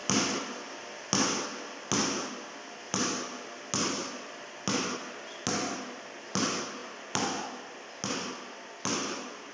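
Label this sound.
basketball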